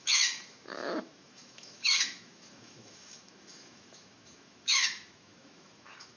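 Macaw giving three short, harsh squawks a couple of seconds apart, with a lower, longer call just after the first.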